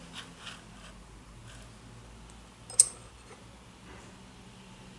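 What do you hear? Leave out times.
Light clicks and taps of smooth steel guide rods being handled and slid through a 3D-printed plastic carriage block.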